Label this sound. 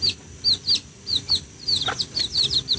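chicks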